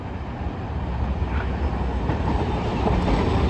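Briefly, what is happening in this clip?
A Hiroden 1900-series streetcar (ex-Kyoto city tram) rolling past on street track, its wheels and running gear rumbling over the rails.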